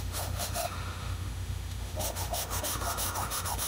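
Graphite pencil drawing on toned tan sketch paper: faint, quick, short scratchy strokes. There is a run of them in the first second and another from about two seconds in. These are individual strands of hair being laid in.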